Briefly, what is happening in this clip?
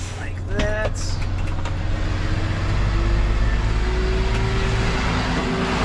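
Kenworth T270 rollback tow truck's diesel engine running as the truck is driven forward.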